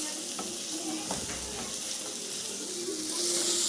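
Onion, boneless chicken, tomato and capsicum sizzling in hot oil in a non-stick pan while being stirred with a wooden spatula, with a few scrapes and knocks of the spatula against the pan.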